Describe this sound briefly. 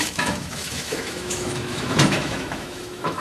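Elevator doors sliding open.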